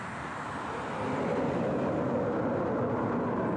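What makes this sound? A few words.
jet aircraft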